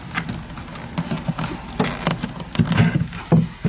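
A string of irregular wooden knocks and clatters as a wooden beehive's bottom panel is taken in both hands and worked loose.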